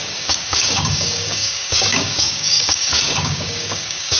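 Automatic powder sachet packing machine running: a steady hum and hiss with a cycle of sharp clacks and clicks that repeats about every two and a half seconds.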